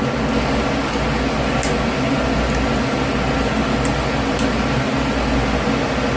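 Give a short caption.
Steady low mechanical hum of room background noise.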